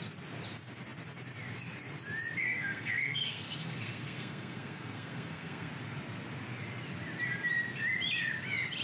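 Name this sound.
songbird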